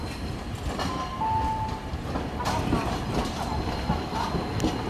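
Hakodate City Tram 9600-series low-floor streetcar running along street track as it moves away, a steady low rumble with some wheel-on-rail clatter.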